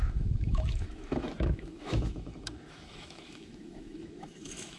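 Knocks and thumps against a canoe's hull as the angler moves and handles his rod, the loudest about one and a half seconds in, after a low rumble in the first second; faint handling noises follow.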